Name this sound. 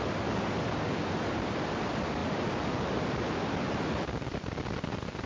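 wind noise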